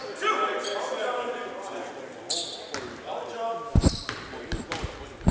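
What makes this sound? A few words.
basketball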